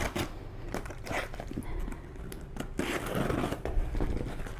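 Packaging being handled: crinkling and rustling, with scattered light knocks as products are taken out of a box.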